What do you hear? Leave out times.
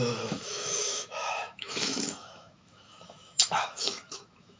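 A man gasping and hissing air through his mouth.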